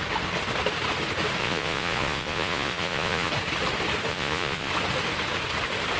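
Small creek's water running, a steady even rushing hiss.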